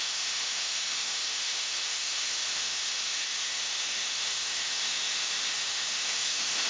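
Plasma cutter cutting through steel plate: a steady hiss from the arc and its air stream.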